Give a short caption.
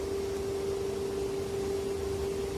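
Steady machinery hum: one constant pitch over an even hiss.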